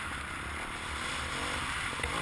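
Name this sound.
motorcycle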